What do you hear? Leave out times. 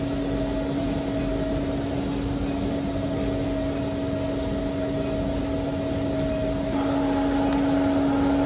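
Induction melting furnace running under load while metal melts in its crucible: a steady electrical hum with a few fainter higher tones above it.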